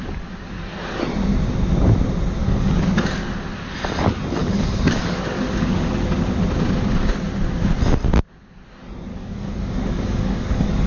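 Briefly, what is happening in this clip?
Wind buffeting the microphone in gusts, a loud low rumble that swells and fades, with a few sharp clicks.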